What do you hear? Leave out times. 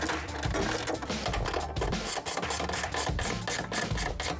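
Hand ratchet wrench clicking in quick strokes as it tightens the bolts of a steel-and-aluminium trunk brace.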